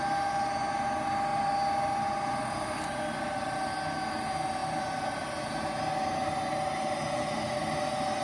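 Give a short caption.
A gas furnace's draft inducer motor running with a steady whine while the furnace goes through its ignition sequence.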